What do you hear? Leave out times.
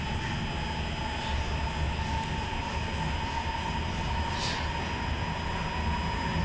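Interior noise of an SMRT C151 metro car running between stations.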